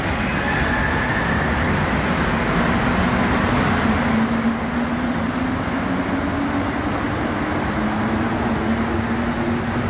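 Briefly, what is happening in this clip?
Rubber-tyred Montreal Metro AZUR train running in the tunnel, a loud steady rush of running noise. Its traction motors whine in a few tones that slowly climb in pitch while the rush gradually eases.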